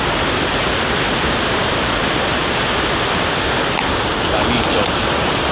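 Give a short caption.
Whitewater cascade rushing over rock slabs: a steady, even roar of water.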